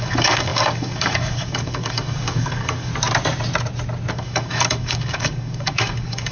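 Irregular plastic and metal clicks and taps from the parts of an open Dell desktop being handled: cables pressed into the case's plastic anchor clips and hands working around the metal drive cage. The sharpest click comes near the end.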